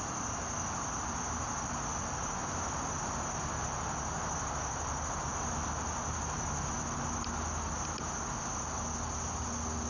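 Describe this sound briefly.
Steady high-pitched chirring of insects such as crickets over a low hum, with a few single sharp clicks.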